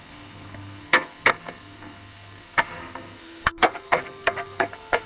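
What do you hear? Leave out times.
Scattered light clicks and taps from handling plastic toy figures and a handheld camera, irregular rather than in a rhythm, over a steady low hum.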